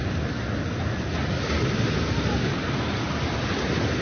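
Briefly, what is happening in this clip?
Steady wind buffeting the microphone, a continuous rushing noise with a flickering low rumble.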